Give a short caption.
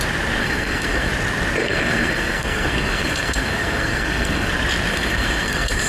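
Muffled underwater ambience heard through a camera housing.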